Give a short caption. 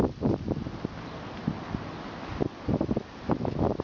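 Wind buffeting the microphone of a handheld camera, a rumbling noise that swells and drops unevenly in gusts.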